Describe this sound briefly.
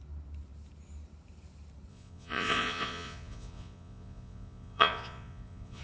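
Scattered sharp metallic clicks and clinks of a steel snap ring and snap-ring pliers against the steel joint housing of a control arm as the ring is fitted.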